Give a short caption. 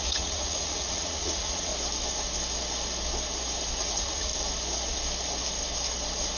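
Steel Hunt school dip-pen nib scratching lightly across sketchbook paper in short strokes while lettering is written, with a few faint ticks, over a steady low hum.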